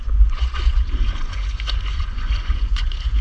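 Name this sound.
water splashing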